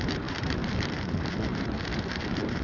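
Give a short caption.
Steady rush of wind on the microphone mixed with road and engine noise from a motorcycle riding along at a constant pace.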